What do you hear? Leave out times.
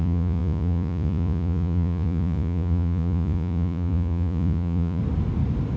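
Steady low cabin rumble inside an Airbus A320 on final approach: engine and airflow noise heard through the fuselage, with a faint steady hum above it.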